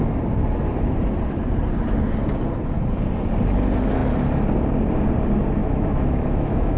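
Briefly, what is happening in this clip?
TVS Apache RR 310's single-cylinder engine running at a steady cruise, heard from the rider's position with a dense low rush of wind noise over the microphone.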